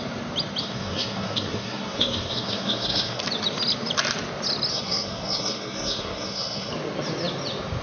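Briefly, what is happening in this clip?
Baby chick peeping: runs of short, high-pitched cheeps repeated throughout.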